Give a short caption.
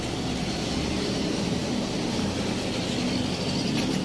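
Paper wrapping and a cardboard box being handled.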